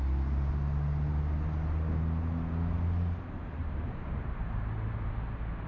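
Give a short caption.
Road traffic noise from motor vehicles.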